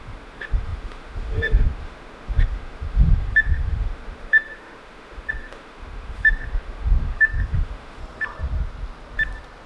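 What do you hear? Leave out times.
Countdown timer ticking.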